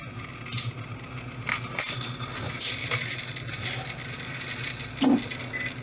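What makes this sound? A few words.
handling noise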